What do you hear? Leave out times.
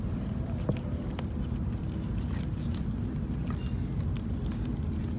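Cats chewing raw fish.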